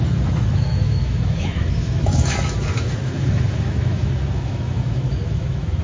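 A steady low rumble in the background, with a few brief scraping clicks about two to three seconds in from a hand tool working at the motorcycle engine's oil drain hole.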